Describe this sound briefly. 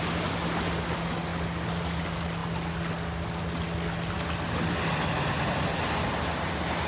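Small sea waves washing and lapping over a rocky shore.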